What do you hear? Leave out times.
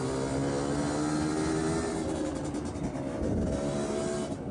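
Yamaha DT two-stroke motorcycle engine under way.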